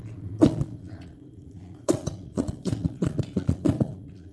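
Plastic squeeze bottle of chili sauce being squeezed, giving several short, sharp squirts.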